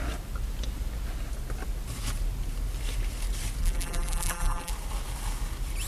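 A thick milkshake being sucked up through a plastic straw: a steady airy slurping dotted with many small clicks and pops.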